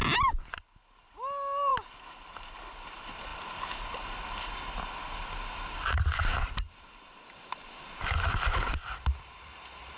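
A river running steadily over stones, with two short bursts of crunching and knocking footsteps on the pebbles, the second about a second and a half after the first. A short held tone sounds about one and a half seconds in.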